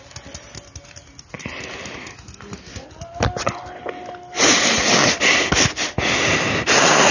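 Scattered clicks and handling noise, then, from about four seconds in, several loud breathy, rushing bursts right against the microphone, the loudest just before the end.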